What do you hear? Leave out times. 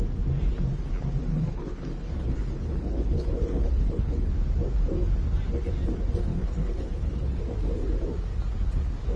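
A steady, loud low rumble with muffled, unintelligible voice-like sounds over it.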